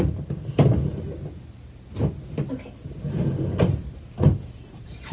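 About six soft, irregular knocks and thumps with low rustling between them, the sounds of a person moving about and handling things close to the microphone.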